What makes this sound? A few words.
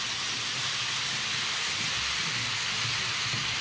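model train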